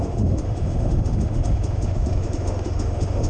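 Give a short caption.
Beta Xtrainer 300 two-stroke dirt bike engine running steadily at low revs while the bike rides slowly along a trail, heard from the rider's helmet.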